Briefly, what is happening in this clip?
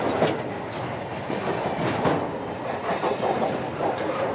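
Container wagons of a long freight train rolling past: a steady rumble and clatter of steel wheels on the rails, with a few sharp clicks as the wheels pass over rail joints.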